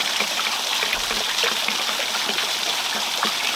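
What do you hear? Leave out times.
A thin stream of water running steadily off a wooden edge and splashing over hands and leaves being rinsed under it, with small scattered splashes and taps.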